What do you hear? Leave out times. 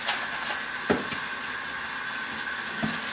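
Tap water running from a utility-sink faucet into plastic 2-liter bottles, a steady hiss, with a few short knocks as the bottles are handled.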